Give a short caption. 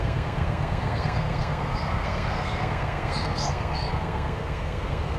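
Boeing 767-300 airliner rolling out on the runway just after touchdown.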